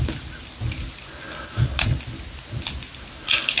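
A few faint clicks about a second apart from a small screwdriver turning a self-tapping screw into a plastic model part, the screw cutting its own thread.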